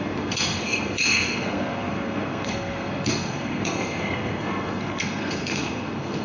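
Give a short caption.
Metal chopsticks and spoon clinking against ceramic plates: a scattered handful of short, sharp clinks.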